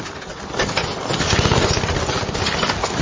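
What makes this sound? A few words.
gunfire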